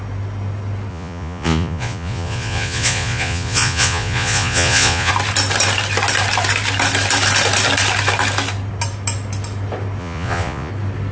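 Wire whisk beating egg yolks and sugar in a stainless steel saucepan, its wires rattling and scraping fast against the pan for about six seconds, over a steady low hum. There is a single knock about one and a half seconds in.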